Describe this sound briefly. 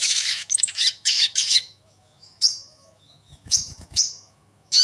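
A sogon, a long-billed songbird, calling in its cage: a dense burst of rapid high chirps.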